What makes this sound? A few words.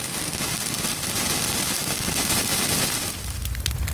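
wood fire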